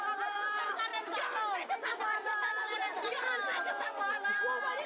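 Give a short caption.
Many people talking and calling out at once, their voices overlapping in a dense, continuous crowd chatter.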